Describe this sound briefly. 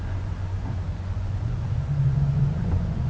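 Steady low hum and hiss of background noise.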